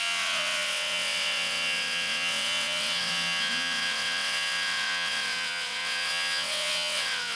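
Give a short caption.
Dremel rotary tool running at high speed with a small wheel attachment pressed against a steel monkey wrench to clean it up. Its high whine runs throughout, dipping in pitch each time the wheel is bent against the metal and climbing again as it is eased off.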